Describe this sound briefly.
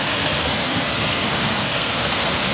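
Mountain waterfall cascading over rocks: a steady rush of water.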